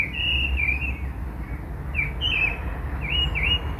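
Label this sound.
bird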